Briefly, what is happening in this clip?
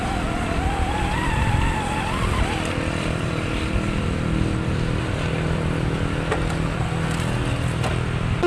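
RC rock crawler's brushed electric motor and gear drive whining under throttle as it climbs over rocks; the whine rises and falls with the throttle. A steady low rumble runs underneath.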